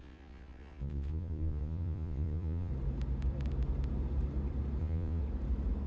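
Mitsubishi Pajero 4WD driving: a steady low engine drone and road rumble, coming in sharply about a second in after a brief quieter stretch.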